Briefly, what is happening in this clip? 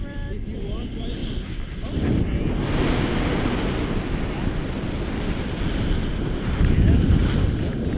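Wind of flight buffeting the microphone of a camera held out on a pole during a tandem paraglider flight, a steady low rush.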